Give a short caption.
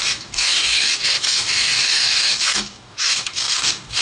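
LEGO Mindstorms robot's electric motors and gear trains whirring in a quick series of short bursts with brief pauses between. Each burst carries a whine that rises and falls as the arm flips and the turntable turns a Rubik's cube.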